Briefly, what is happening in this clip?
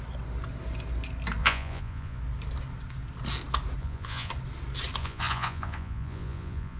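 Ratchet and socket clicking with metal knocks at irregular intervals as old spark plugs are taken out of a car engine, over a steady low hum.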